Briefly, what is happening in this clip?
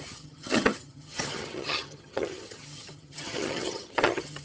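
Slime being squeezed and pressed by hand, giving a dense run of small crackling clicks and pops.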